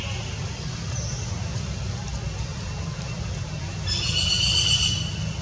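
Macaque giving a high-pitched squeal lasting about a second, some four seconds in, over a steady low rumble.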